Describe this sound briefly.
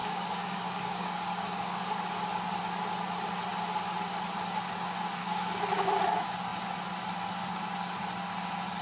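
Small metal lathe switched on and running steadily with a motor hum and whine while taking a turning cut on a metal shaft held in a collet chuck.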